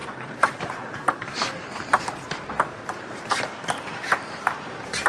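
Table tennis rally: the ball clicking sharply off bats and table in an even, unbroken run, about three clicks a second.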